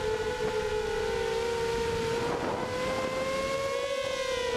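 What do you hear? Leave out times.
Four 2300 kV brushless motors and propellers of a 250-size FPV racing quadcopter in flight, heard up close from the quad itself: a steady, loud whine with a rushing of prop wash and air.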